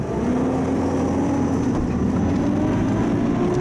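A vehicle driving on a rough dirt track, heard from inside the cab: engine and tyre rumble, with the engine note climbing steadily as it speeds up.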